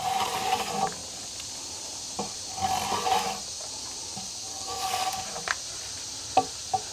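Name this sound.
drawknife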